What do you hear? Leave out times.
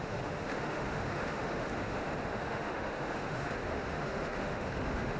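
Steady wind noise on the microphone, an even rushing hiss with no distinct events.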